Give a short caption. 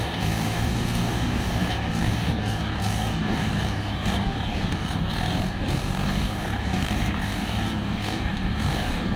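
Swaraj diesel tractor engines running steadily under heavy load, hauling a sand-loaded trolley through mud and water.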